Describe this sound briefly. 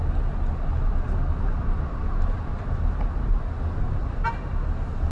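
Steady low road and engine rumble heard inside a car driving through city traffic.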